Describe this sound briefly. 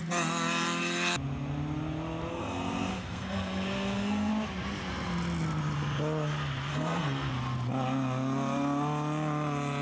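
Peugeot 106 rally car's engine driven hard, its revs rising and falling as it brakes and accelerates through corners.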